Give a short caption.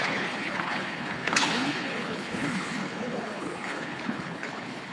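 Ice hockey game: players' indistinct voices calling out over a steady rink noise, with several sharp knocks of sticks and puck.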